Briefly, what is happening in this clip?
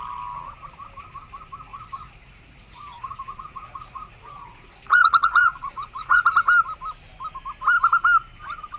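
Local-type zebra dove (perkutut) singing.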